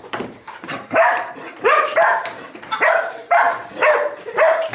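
A dog barking repeatedly, about eight sharp barks at roughly two a second starting about a second in, excited at a ping-pong ball it is trying to get.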